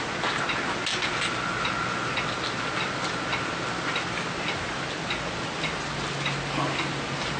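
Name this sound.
pliers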